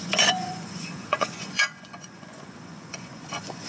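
A few sharp metallic clinks and clicks: one about half a second in, two quick ones, then a louder clink about two seconds in that rings briefly.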